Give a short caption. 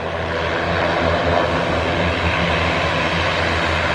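Twin Pratt & Whitney PT6A turboprop engines of a Beechcraft King Air C90GTx running as it taxis, growing steadily louder.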